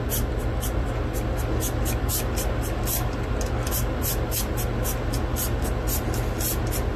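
Airbrush sputtering in short, quiet spits of air, about five a second. The air hose is pinched and slowly released, so the paint built up in the gun spatters out in droplets instead of an even spray.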